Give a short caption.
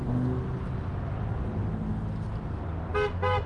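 Road traffic passing.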